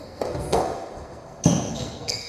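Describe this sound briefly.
Squash rally.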